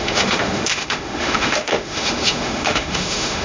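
Books and papers being handled: scattered light clicks and short paper rustles at irregular intervals, the sharpest about a half and two and a half seconds in.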